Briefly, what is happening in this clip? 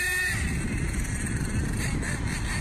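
Small nitro engine of an HPI Savage 4.6 RC monster truck, an LRP ZR.30, revving up and down as the truck is driven, with several quick rising bursts of pitch over a steady low rushing noise.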